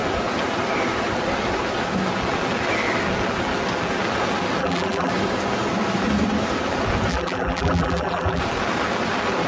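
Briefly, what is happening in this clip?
Heavy rain falling steadily, an even hiss with no pauses.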